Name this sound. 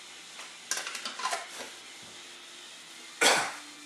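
carburettor parts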